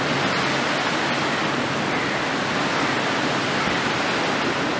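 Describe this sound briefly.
Demolition excavator (Volvo EC 360 long-front) diesel engine running under hydraulic load while its shear breaks concrete.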